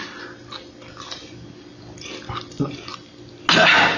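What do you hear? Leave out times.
Short wordless vocal reactions to eating hot chile.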